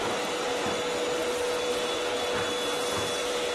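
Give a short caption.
Canister vacuum cleaner running steadily with a motor whine, its nozzle being pushed over carpet.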